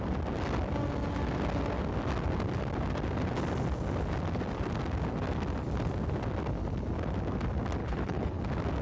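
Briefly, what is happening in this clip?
Passenger train running at speed, heard from an open coach door: a steady loud rumble of wheels on track with wind buffeting the microphone.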